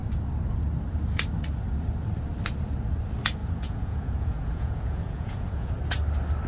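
Seven or so sharp, brief clicks at irregular intervals over a steady low rumble, the loudest about a second in and again about halfway through.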